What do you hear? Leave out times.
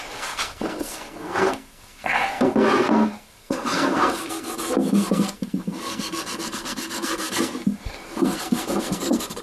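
A sponge rubbing a tinted oil finish onto oak drawer fronts: irregular scrubbing strokes in spells with short pauses, and a few light knocks of the wooden drawer boxes.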